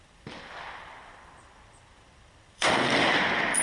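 A single loud shot from an M1 Garand .30-06 rifle near the end, with a long echoing tail, followed by brief high metallic clinks. A fainter gunshot from elsewhere on the range sounds about half a second in.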